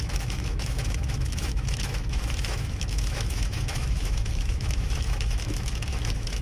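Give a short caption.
Rain falling on a moving car and its tyres on the wet road, heard from inside the cabin: a steady hiss over a low rumble.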